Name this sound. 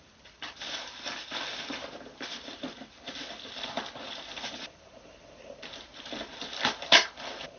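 plastic packaging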